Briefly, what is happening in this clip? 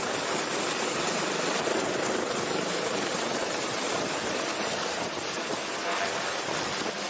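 Helicopter running at full power as it lifts off and climbs away.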